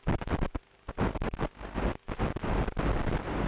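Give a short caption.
Wind buffeting the microphone of an RC sailboat's onboard camera: a loud, distorted rumble that cuts out briefly again and again.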